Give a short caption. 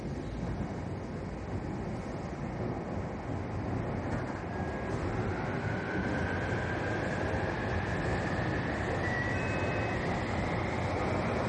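Train running, heard from inside the passenger car: a steady rumble of wheels and running noise.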